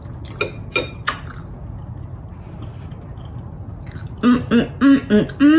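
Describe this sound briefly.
Mouth sounds of a woman eating noodles: a few short smacks and clicks while she chews.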